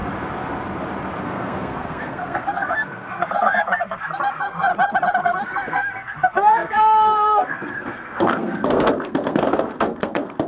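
Goose honking builds from about two seconds in, many overlapping honks with one long held call, as a flock works over decoys. From about eight seconds in, a quick series of shotgun shots breaks in.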